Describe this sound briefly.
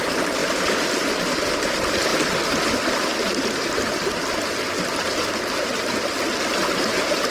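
Fast-flowing river water rushing steadily over a broken, rippled surface, an even, unbroken wash of water noise.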